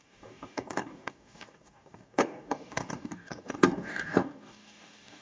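Scattered clicks and knocks of hands and tools working on the starter deep in a car's engine bay, with a few sharper knocks about two, three and a half and five seconds in.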